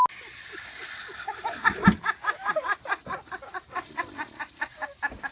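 A short steady bleep tone cuts off right at the start. After about a second and a half, a woman laughs hard in quick, high, repeated bursts, about five a second, which keep going.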